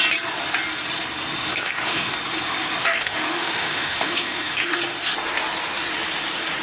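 Chunks of lamb rib sizzling in hot oil in a large wok, stir-fried with a metal spatula that scrapes and clinks against the wok now and then.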